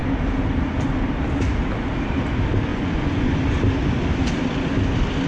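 Steady low rumble of city street traffic with a constant low engine hum, and a few faint clicks.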